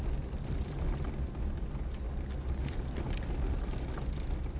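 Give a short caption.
Suzuki Jimny driving along a rough dirt track, heard from the vehicle: a steady low engine-and-road rumble, with scattered knocks as it rides over the bumps.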